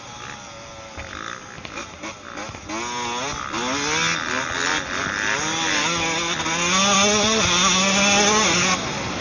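Yamaha YZ motocross bike's engine pulling hard, its pitch rising again and again as it revs up through the gears, then falling off suddenly about a second before the end as the throttle closes.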